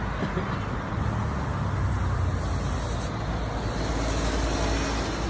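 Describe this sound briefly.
Road traffic on a busy city street: engines and tyres making a steady rumble.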